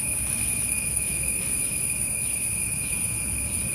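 Steady background room tone: a constant high-pitched whine over a low rumble.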